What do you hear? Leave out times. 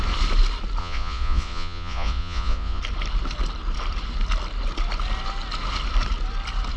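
Sea water rushing and splashing around a soft-top surfboard as it is paddled out through broken waves, with heavy low rumble of water and wind buffeting an action camera's microphone.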